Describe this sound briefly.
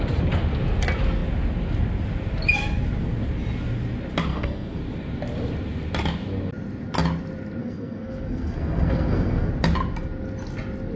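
Metal ladle clinking repeatedly against a steel cooking pan and plate while hot broth is scooped and poured over a plate of sheep's head and trotter meat, with liquid splashing between the clinks.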